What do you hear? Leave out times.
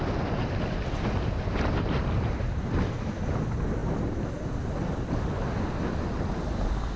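Wind buffeting the microphone on a fast ride on a Zero 10X electric scooter. It is loud and steady, with road noise underneath.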